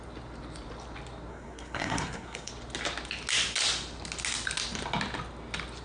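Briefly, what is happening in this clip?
Dungeness crab shell cracked and pulled apart by hand.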